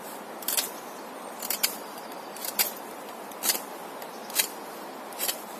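Leatherman Wave multi-tool's knife blade carving a piece of wood: short, crisp cutting strokes about once a second.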